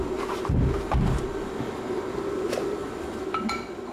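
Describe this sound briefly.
A heavy machined steel plate being handled and set down on a workbench: a series of knocks and clinks of metal.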